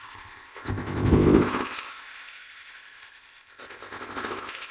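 Model hit-and-miss engine with freshly lapped valves, running: a fast, even ticking as it coasts, broken twice by a short louder burst of firing, about a second in and again near four seconds.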